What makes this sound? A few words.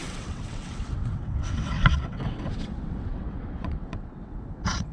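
foliage rustle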